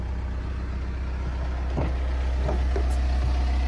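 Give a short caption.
Mitsubishi L200 pickup's diesel engine idling steadily.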